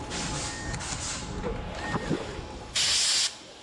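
Compressed-air blow gun giving a loud, half-second hissing blast about three seconds in, with a second blast starting at the very end, over quieter assembly-line mechanical noise.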